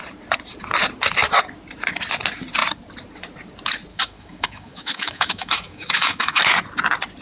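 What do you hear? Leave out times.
Cardboard packaging being handled and opened: the card sleeve rustles and scrapes in irregular bursts as it is pulled apart.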